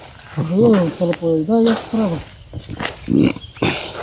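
A person's voice, faint, in short spoken phrases.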